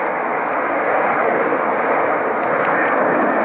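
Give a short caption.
Boeing 737 jet engines running as the airliner rolls along the runway: a steady rushing jet noise with a faint held hum, growing gradually louder.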